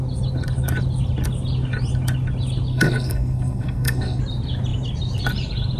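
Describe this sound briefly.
A steady low hum with faint bird chirps and a few sharp clicks.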